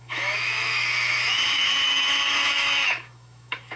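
Cordless DeWalt 12V drill/driver with a nut setter socket spinning out a door-panel bolt: a steady motor whine of about three seconds that rises a little in pitch halfway through, then stops.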